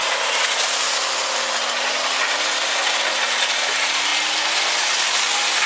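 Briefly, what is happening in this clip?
Railway track-maintenance machines working on ballast, led by a Fairmont tamper.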